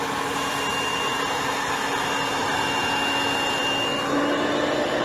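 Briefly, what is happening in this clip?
Handheld electric blower running steadily, a constant motor noise with a thin high whine.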